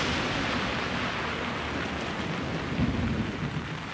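A long rushing, rumbling roar that began suddenly and slowly dies away, with a slight swell near the end, like a distant roll of thunder.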